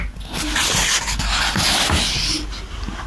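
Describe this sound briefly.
Page of a picture book being turned by hand.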